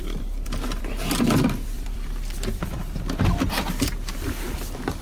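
Tesla Model S driver's door being opened from inside: brief handling noises, then a sharp thump of the door coming open about three seconds in and a smaller click just after.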